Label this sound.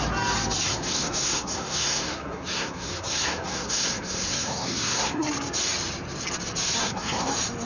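scrub brush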